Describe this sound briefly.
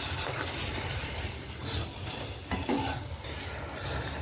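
Spinach puri deep-frying in hot oil in a steel kadhai.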